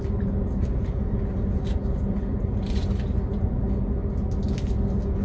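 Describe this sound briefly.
Chewing a mouthful of crisp lettuce and a plastic fork poking and clicking in a plastic salad container: scattered short crunches and clicks over a steady low hum.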